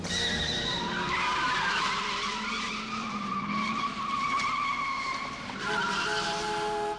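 Car tyres squealing in a long, wavering high screech, followed by a car horn sounding steadily from about five and a half seconds in, with a brief break near the end.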